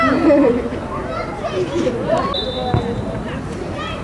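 Players and onlookers calling out across a football pitch. About two and a half seconds in comes a short, steady, high referee's whistle blast, and half a second later a single thud of the football being kicked.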